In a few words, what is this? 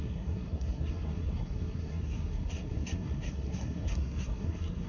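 water filter screen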